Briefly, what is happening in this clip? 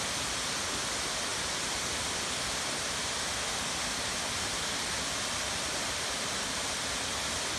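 Tall mountain waterfall pouring down a rock face: a steady, loud rush of falling water that holds even throughout.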